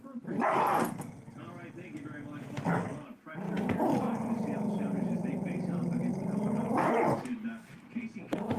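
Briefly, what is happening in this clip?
Dogs playing tug of war.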